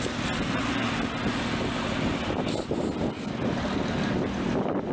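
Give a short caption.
Sports cars rolling slowly past at low speed with their engines running. Wind buffets the microphone throughout.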